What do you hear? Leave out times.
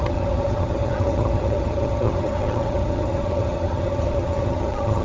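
Steady low rumble with a constant high-pitched electrical whine over it. No distinct event stands out.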